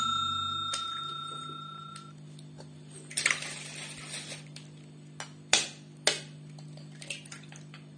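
A stainless steel bowl rings and fades over about two seconds after an egg is knocked on its rim. About three and a half seconds in, eggshell cracks and the egg drops into the bowl of chopped vegetables, and near six seconds two sharp taps sound as the next egg is knocked against the rim, over a faint steady hum.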